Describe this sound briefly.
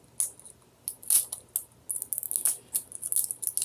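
Plastic wrapper on a kinetic sand container being crinkled, picked at and torn as it is worked off.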